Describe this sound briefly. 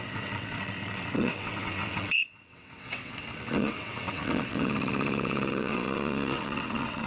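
Vintage trial motorcycle engine blipped and revved again and again as the rider climbs a rough woodland section, its pitch rising and falling.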